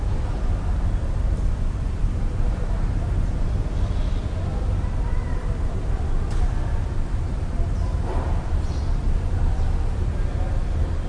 Barreiro, Portugal - Abandoned Train Station
Abandoned Train Station, large reverberant space, people passing, birds, recorded with church-audio binaurals+ zoom H4n
11 September